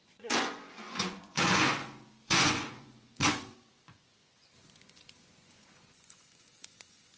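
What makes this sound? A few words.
cooking pot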